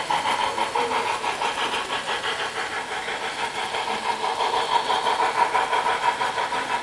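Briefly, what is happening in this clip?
HO scale model steam locomotive and freight train running along the track, a steady hum with a fast, even pulse.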